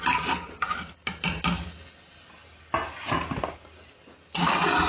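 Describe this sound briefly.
Steel slotted skimmer scraping and clinking against a metal cooking pot as boiled vegetables are scooped out of their cooking water. The sound comes in irregular bouts of clatter with short pauses between them.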